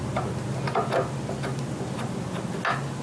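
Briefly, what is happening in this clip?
Scattered light metallic clicks and clinks of metal parts being handled over a low steady hum, about eight in all.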